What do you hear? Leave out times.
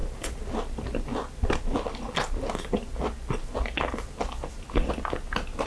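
Close-miked biting and chewing of Portuguese egg tarts, the flaky pastry crust crunching and crackling in irregular bursts of sharp clicks.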